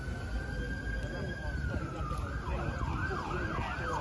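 Emergency vehicle siren: a slow rising wail that switches a little past halfway into a fast yelp, sweeping up and down about three times a second.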